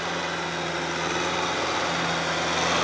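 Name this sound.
tractor engine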